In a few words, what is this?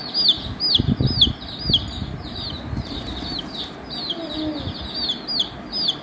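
chick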